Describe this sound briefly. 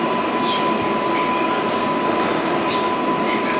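An R188 subway car running at speed through a tunnel, heard from inside the car: a steady rush and rumble of wheels on rail, with a constant high tone and scattered light clicks.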